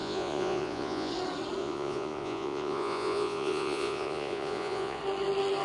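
Limited Late Model stock cars racing on a short oval, their engines making a steady drone that swells slightly as the pack comes around.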